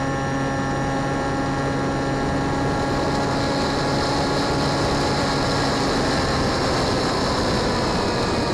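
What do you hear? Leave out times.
Electric motor and pusher propeller of a small foam flying wing, heard from a camera on board with air rushing past.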